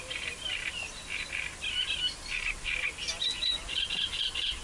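Small birds chirping and singing in short, high notes, with a quicker run of repeated notes in the second half.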